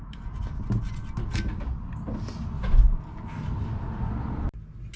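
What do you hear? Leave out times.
Hand-tool work on metal and plastic parts.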